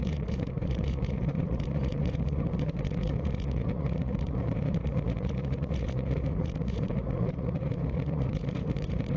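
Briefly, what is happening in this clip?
Steady wind rumble on a handlebar-mounted action camera's microphone, mixed with road noise from the bike's tyres, as the road bike rides along at speed. Loud and even.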